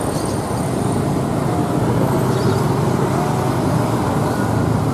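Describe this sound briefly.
Diesel-electric locomotive engine running with a steady low rumble as the locomotive moves slowly along the platform track.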